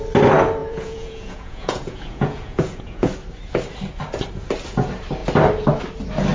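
Stainless steel pot clanking against a tiled counter as a hand mixes flour dough in it: two loud clanks just after the start and another about five and a half seconds in, each leaving the pot ringing, with lighter knocks in between.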